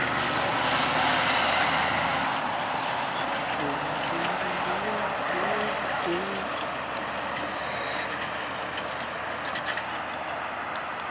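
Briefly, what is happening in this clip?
Steady outdoor rushing noise, loudest early on and slowly easing.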